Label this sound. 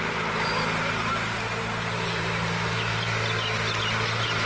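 diesel engine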